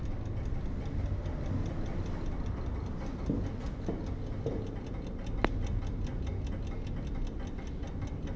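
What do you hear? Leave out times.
Antique French carriage clock ticking quickly and evenly from its platform escapement.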